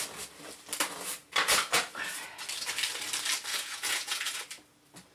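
Paper packing tape being peeled and torn off cardboard packaging, with the packaging rustling and scraping as it is handled: a run of irregular scratchy rips, loudest about one and a half seconds in, dying away near the end.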